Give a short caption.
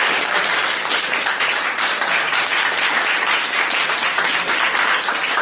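A small audience applauding: many hands clapping together in a dense, steady patter.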